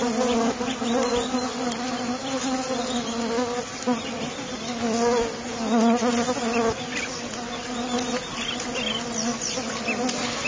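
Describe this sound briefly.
Flying insects buzzing close by, a steady droning hum that swells and fades as they come and go.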